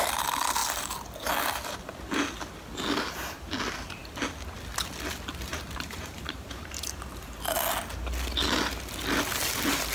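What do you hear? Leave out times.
A person biting and chewing a crisp kerupuk (Indonesian fried cracker) with no talking.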